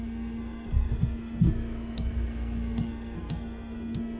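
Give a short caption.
Computer mouse clicks, about six sharp, irregularly spaced clicks as shapes are selected and dragged, over a steady low electrical hum.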